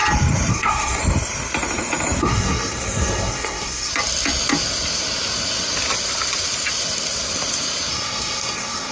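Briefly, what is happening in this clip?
Diced red peppers sizzling in a divided frying pan, stirred with a metal fork that knocks against the pan now and then in sharp clicks.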